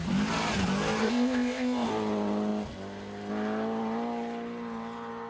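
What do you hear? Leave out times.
Rally car engines revving hard, their pitch climbing and dropping repeatedly with gear changes as the cars come through.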